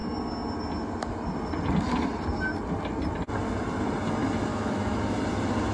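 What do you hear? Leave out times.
Hyundai Robex 200 LC crawler excavator on the move, its Cummins 6BT5.9 diesel running steadily under load while the steel tracks clank and squeal.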